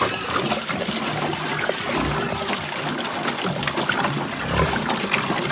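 Water pouring from a large plastic jug into a rubber feed pan as a steady trickle.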